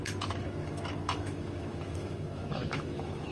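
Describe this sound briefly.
Wire cutters snipping through ballast wires.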